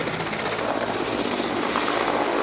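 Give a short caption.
Eurocopter AS365 Dauphin helicopter's turbines and rotor running steadily, in several takes that cut in abruptly.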